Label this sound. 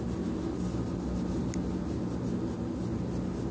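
cat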